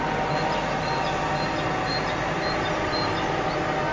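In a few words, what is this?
engine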